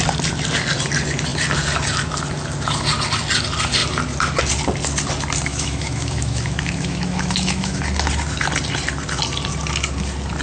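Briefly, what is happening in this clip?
Toothbrush bristles scrubbing a Labrador's teeth, a run of small, wet, scratchy clicks and rustles, over a steady low hum.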